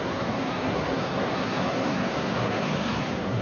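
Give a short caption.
Sea surf breaking and churning against the rocks at the foot of a sea cliff.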